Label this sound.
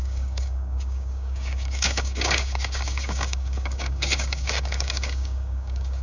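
paper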